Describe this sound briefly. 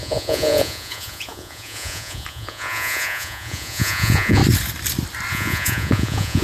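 Domestic chickens clucking.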